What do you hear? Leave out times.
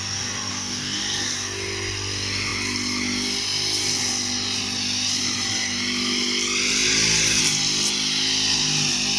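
Petrol brush cutter running steadily as it cuts grass.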